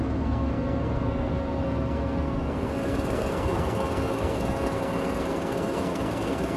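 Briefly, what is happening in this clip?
Self-propelled cucumber harvester's engine running steadily, a constant machine hum with a few steady tones.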